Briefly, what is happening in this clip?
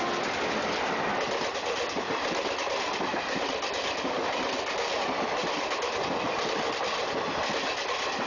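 An Indian Railways WAG5 electric locomotive passes close at speed with its horn sounding.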